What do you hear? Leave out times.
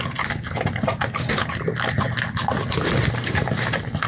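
A shar-pei–pit bull mix eating rice and beans from a plastic tub.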